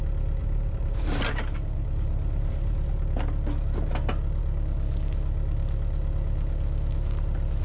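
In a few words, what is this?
engine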